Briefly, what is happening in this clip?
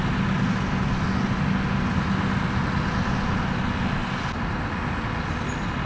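Claas Lexion combine harvesters working a barley field: diesel engines and threshing machinery running steadily under load.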